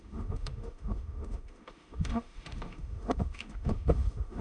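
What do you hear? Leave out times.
Flies buzzing close around the microphone, with knocks and rattles of a landing net and a fish being handled in a canoe.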